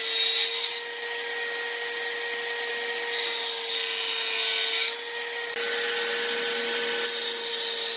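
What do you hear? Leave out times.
Table saw running with a steady whine from its spinning blade.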